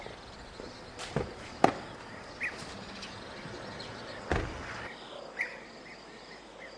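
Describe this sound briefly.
Outdoor ambience with small birds chirping now and then, under the clicks of a BMW 750Li's door being opened.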